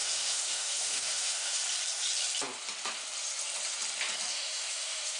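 Onion, tomato, chillies and cauliflower sizzling in hot oil in an open aluminium pressure cooker, a steady frying hiss. A few brief knocks a little under three seconds in and again just past four seconds.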